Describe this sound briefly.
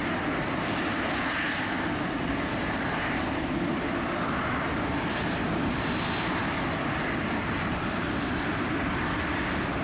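Boeing 787 Dreamliner's GE GEnx turbofan engines at takeoff thrust during its takeoff roll: loud, steady jet noise.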